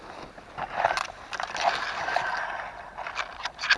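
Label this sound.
hoe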